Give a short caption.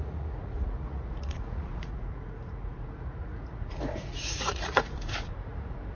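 Steady low rumble of city parking-lot background.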